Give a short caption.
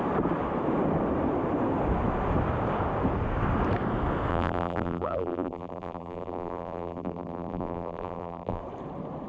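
Rushing whitewater of a river rapid, a loud steady roar of water with wind buffeting the microphone.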